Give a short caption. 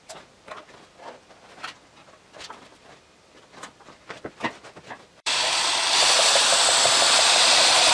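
Light clicks and taps of small wooden spacer strips being set between wooden bricks.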